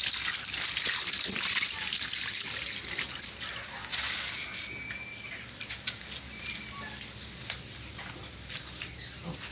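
Tap water running and splashing onto a singed rabbit carcass as hands scrub it, stopping about three and a half to four and a half seconds in. Quieter wet rubbing of the skin follows, with small clicks.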